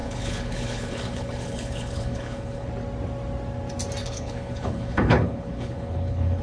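Small metal clicks and rattles as a steering-wheel hub is handled and worked onto the end of the steering shaft, with one louder clunk about five seconds in, over a steady background hum.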